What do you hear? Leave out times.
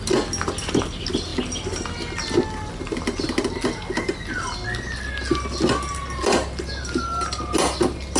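Two puppies eating from stainless steel bowls set in a wooden stand: irregular clinks and knocks of their muzzles against the metal bowls, with chewing.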